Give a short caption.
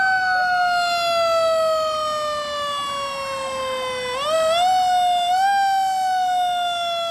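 Fire engine siren wailing. The pitch rises quickly and falls slowly.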